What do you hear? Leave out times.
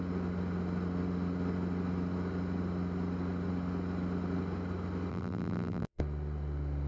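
Diamond DA40's piston engine and propeller droning steadily, heard inside the cockpit.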